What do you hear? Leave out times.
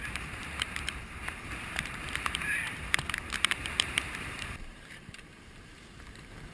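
Wind buffeting the microphone over surf washing against rocks, a steady rumbling hiss with many scattered sharp clicks and taps.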